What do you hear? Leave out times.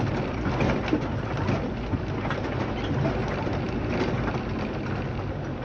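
A vehicle driving slowly over a rough, stony dirt road, heard from inside: the engine runs steadily under a constant rumble and rattle of tyres on gravel, with many small knocks from bumps.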